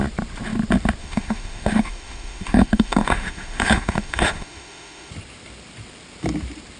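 Footsteps on a dirt trail mixed with knocks and rustling from a carried camera, an irregular run of thumps that drops away about four and a half seconds in, leaving faint rustling of brush.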